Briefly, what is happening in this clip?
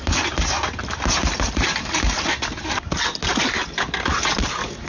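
Boxing gloves thudding on a Ringside heavy punching bag in bursts of quick combinations, with short pauses between the flurries.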